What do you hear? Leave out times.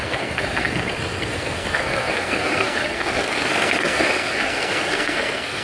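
Skis sliding and scraping over packed, groomed snow: a continuous scraping hiss that swells louder now and then.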